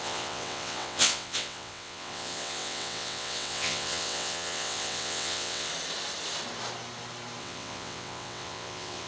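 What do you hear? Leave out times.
Custom semi-automatic plastic netting machine running through a cycle.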